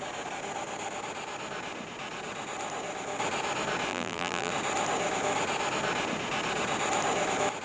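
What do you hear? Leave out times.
Spirit box radio sweeping through stations.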